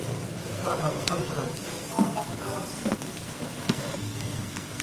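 Meat sizzling steadily in wire grill baskets over a long charcoal grill, with a few sharp metal clinks as the hinged baskets are handled.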